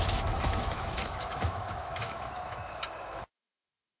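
Fading tail of a promo trailer's soundtrack: a low rumble with a few held tones and scattered sharp clicks, steadily dying away, then cut off abruptly to silence about three and a half seconds in.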